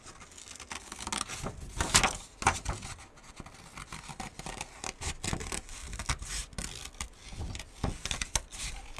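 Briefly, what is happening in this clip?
Small scissors snipping through printed paper, cutting roughly around a flower shape: many quick, irregular snips with the sheet crinkling as it is turned.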